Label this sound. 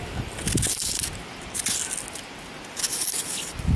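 onion slicing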